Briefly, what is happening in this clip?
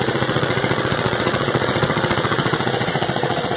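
1975 Gilson Hydro-16 garden tractor engine running steadily, a little rough and vibrating, not yet fully warmed up on old, stale gas.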